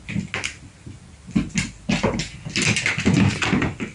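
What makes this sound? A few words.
cat paws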